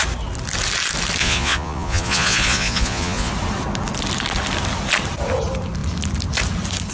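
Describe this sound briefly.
Hands squishing and squeezing foam-bead slime, the beads giving off dense crackling and crunching. A low hum sits under the first part.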